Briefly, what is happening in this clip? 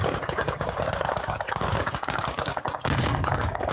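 Batteria alla bolognese: a long ground-level chain of firecrackers going off in rapid, unbroken succession, like machine-gun fire. Heavier low booms come in among the cracks several times.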